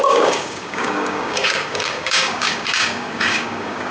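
Stacked paper cups knocked down by a toy gun shot, then a string of light knocks and clatters as the cups land and roll on the floor.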